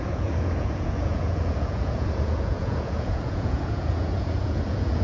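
A tall waterfall, over 30 metres high, pouring steadily into its pool: a constant, loud rush of falling water with a deep rumble underneath.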